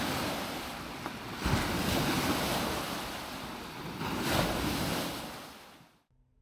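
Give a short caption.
Loud rush of wind and water at the river's edge, swelling and easing in gusts, with wind buffeting the microphone.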